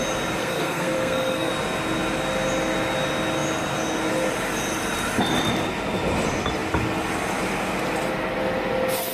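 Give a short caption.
Steady machine-shop din from running CNC turning machinery.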